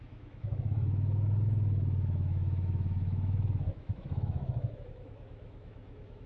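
Yamaha Fazer 250's single-cylinder engine idling, then revved hard as the motorcycle pulls away about half a second in. The throttle comes off about three and a half seconds in, with a few short blips, and the engine note then falls and fades as the bike rolls across the grass.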